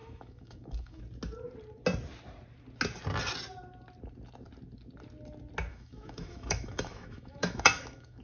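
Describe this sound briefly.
Metal slotted spoon scraping and knocking irregularly against a stainless steel pot while stirring a thick milk pudding, with a few louder clanks.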